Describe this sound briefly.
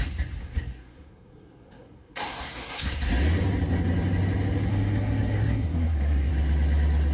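Square-body Chevy pickup engine being cranked on the starter in three long tries that fail to catch.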